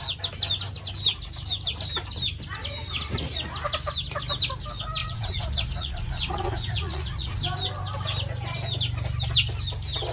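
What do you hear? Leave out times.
Mini Thai bantam chickens clucking as they forage.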